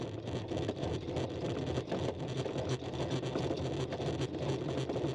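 Electric anchor windlass running steadily, its motor humming while the chain clatters link by link over the gypsy. The chain stays seated on the gypsy with no jumps, held on by an added stainless steel guide pulley.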